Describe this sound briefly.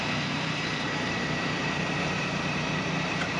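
Norwood Frontier OS-27 portable bandsaw mill's small gas engine running steadily, with a faint steady high whine over it.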